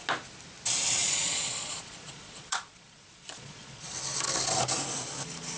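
Pencil drawn along a ruler across thin cereal-box cardboard, scratching in two long strokes. Two sharp taps, about a third of a second in and near the middle.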